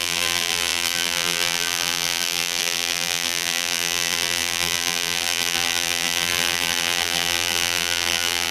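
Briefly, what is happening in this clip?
Sawmill saw running steadily as timber is fed through it: a continuous loud rasping noise with a steady whine over it.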